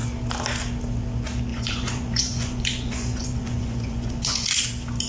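Boiled blue swimming crab shells and legs cracking and crunching as they are pulled apart by hand, mixed with close-up chewing. Short irregular cracks come throughout, with the loudest cluster about three-quarters of the way through.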